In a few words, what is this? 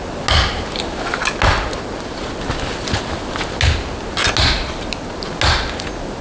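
axe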